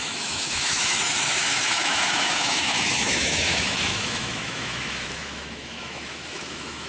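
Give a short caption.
A car drives past through standing water on the road, its tyres hissing and spraying.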